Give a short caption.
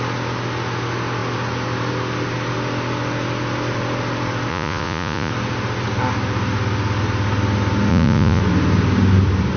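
Steady whir and hum of an electric fan running.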